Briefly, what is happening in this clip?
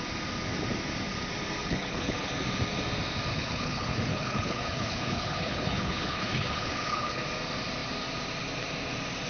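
Wind rumbling unevenly on the microphone over a steady mechanical hum of engines.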